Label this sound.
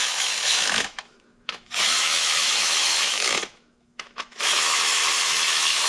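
power tool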